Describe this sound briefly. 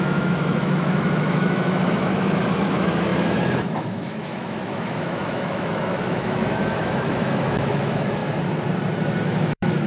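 Lorry engine and road noise heard from inside the cab while driving, a steady low hum with a faint whine that slowly rises in pitch.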